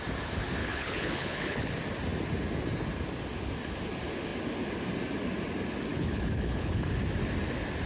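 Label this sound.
ocean waves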